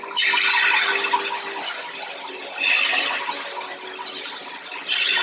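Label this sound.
sizzling batter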